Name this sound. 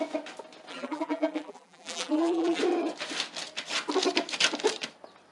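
rooster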